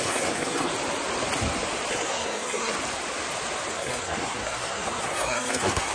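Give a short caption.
Small surf waves breaking and washing over sand in shallow water, a steady rushing wash. Wind noise on the microphone, with a few low thumps at irregular moments.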